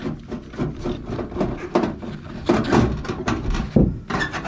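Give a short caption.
Hand screwdriver backing a screw out of a stainless steel range hood light panel.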